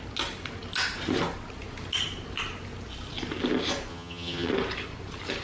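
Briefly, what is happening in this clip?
Close-up eating sounds of biting into and chewing boiled corn on the cob: a string of short, sharp crisp bites and clicks with softer wet chewing between them.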